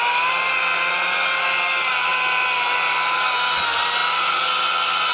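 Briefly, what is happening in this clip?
Chainsaw running at high revs as it labours through a hard, dead pine trunk.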